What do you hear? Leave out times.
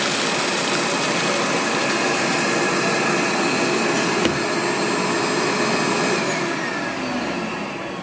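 Shop vac running at full suction, its air bleed closed, pulling air through a homemade wooden zig-zag seed aspirator with a steady whine and fine ticking of sunflower seeds through the channel.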